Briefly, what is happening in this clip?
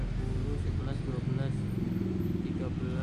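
A voice counting aloud in Indonesian, unhurried, over a steady low rumble in the background.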